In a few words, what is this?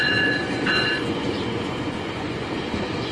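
train bell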